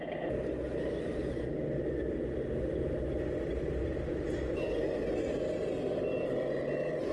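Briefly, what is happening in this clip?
Heavy diesel truck engine sound, as from an RC scale wrecker, running steadily with pitch shifts like revving under load.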